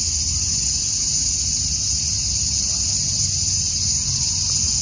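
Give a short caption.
Insects chirring in a steady, shrill chorus.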